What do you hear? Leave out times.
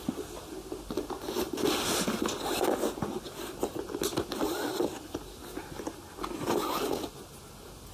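Shoe polishing: leather rubbed in irregular, quick strokes, with occasional sharp clicks.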